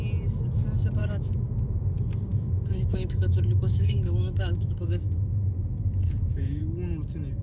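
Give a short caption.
Steady low rumble of a car's engine and tyres, heard from inside the cabin while driving, with short pitched sounds coming and going over it.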